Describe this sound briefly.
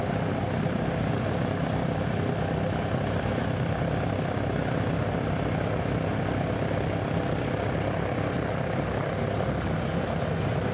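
Boeing B-29 Superfortress's Wright R-3350 eighteen-cylinder radial engines running steadily just after start-up, their propellers turning. The sound is a loud, even engine drone throughout.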